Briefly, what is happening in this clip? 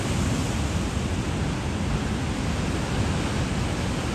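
Rough sea breaking over rocks in strong wind.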